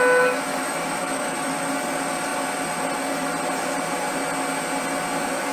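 CNC mill's end mill cutting aluminium stock under a coolant spray. A steady pitched ringing from the cut stops about half a second in, leaving a steady machining and spray hiss.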